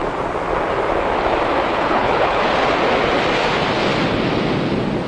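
Ocean surf: one wave swelling up as a broad hiss and washing in, then ebbing away.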